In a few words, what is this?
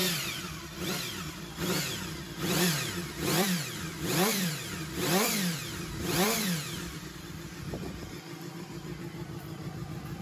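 motorcycle engine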